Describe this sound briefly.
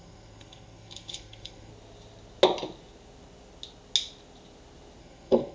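Pruning shears cutting a piece of driftwood: a few faint clicks.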